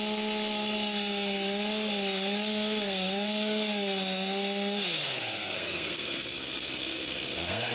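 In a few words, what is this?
chainsaw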